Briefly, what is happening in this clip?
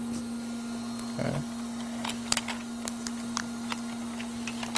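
Scattered light clicks and crackles of the plastic release film being peeled off the double-sided tape on an EPDM rubber flashing, with the rubber sheet handled and pressed down by hand, over a steady hum.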